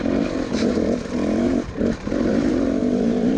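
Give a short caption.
Dirt bike engine ridden hard, its revs rising and falling as the throttle is opened and shut over and over.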